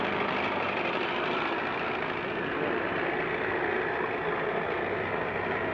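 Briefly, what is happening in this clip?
An engine running steadily under a heavy haze of hiss.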